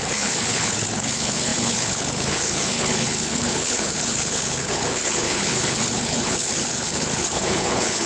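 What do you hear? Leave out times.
LASKI F500H stump grinder running under load, its cutter wheel chewing into the wood of an ash stump's core. The engine note dips and recovers as the wheel bites; the wheel has freshly fitted cutting teeth.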